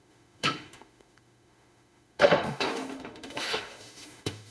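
Clanking of 20-gauge sheet steel against an electromagnetic sheet metal brake as the freshly hemmed sheet is taken out. A light knock comes first. About two and a half seconds in there is a loud metallic clank that rings briefly, followed by scraping and rattling of the sheet, and a click near the end.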